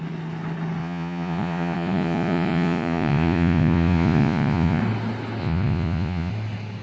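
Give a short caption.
Toyota 4Runner turbo diesel driving along a sand beach.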